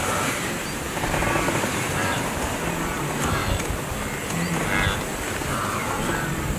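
Zebra and wildebeest herd calling: short, harsh calls repeating about once a second over a steady outdoor background, with a few faint high bird chirps.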